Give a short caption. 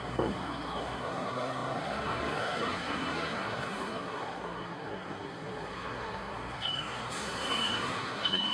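Reachstacker's diesel engine running under hydraulic load.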